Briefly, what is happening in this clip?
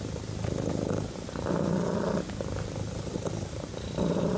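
Domestic cat purring steadily, the purr swelling and easing with each breath in and out.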